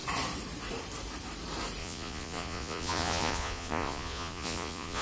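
A golden retriever breathing and panting faintly, in soft irregular puffs.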